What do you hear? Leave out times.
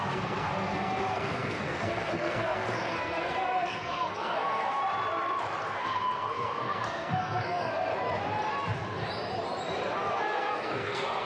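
A basketball is dribbled and bounced on a hardwood gym floor under the steady chatter and shouts of a crowd in the bleachers.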